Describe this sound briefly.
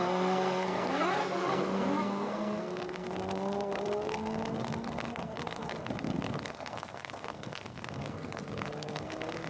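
Peugeot hatchback slalom race car's engine revving hard, its pitch climbing steeply and dropping again several times through gear changes and lifts between the cone chicanes.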